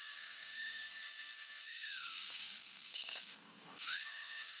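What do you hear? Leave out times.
Corded angle grinder grinding the edge of a steel tube. Its whine dips and recovers several times as it bears on the metal.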